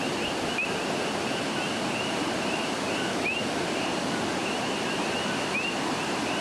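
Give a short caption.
Steady rush of a river running high with fresh rain water, with a chorus of coquí frogs giving many short rising chirps over it.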